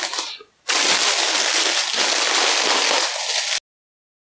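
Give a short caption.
Thin plastic bag crinkling and crackling as a head of lettuce is pulled out of it: a short crinkle.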